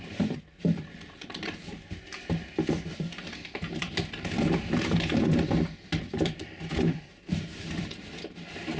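Small cardboard-tubed firework cakes being lifted and shifted inside a cardboard shipping box: irregular rustling and scraping with light knocks as the tubes are set down against each other, busiest in the middle.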